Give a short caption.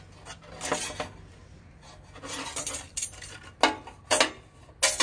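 Irregular metallic clinks, taps and rattles of tools and small parts being handled while wiring a replacement fan motor into an air conditioner condenser's contactor. The clinks come in clusters.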